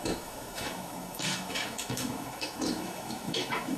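Plastic K'nex pieces clicking and tapping as they are pushed together and handled on a wooden table: scattered faint clicks, the sharpest about one and a half seconds in.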